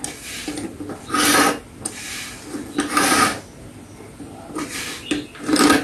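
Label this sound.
knife sharpener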